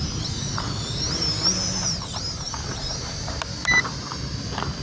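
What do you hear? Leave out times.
Small quadcopter drone in flight, its propellers whining high, the pitch rising and falling as it is steered.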